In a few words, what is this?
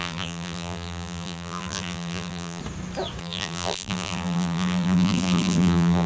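chicken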